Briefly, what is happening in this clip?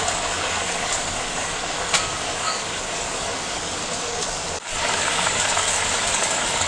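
Luchi deep-frying in hot oil in a metal kadai, a steady sizzle.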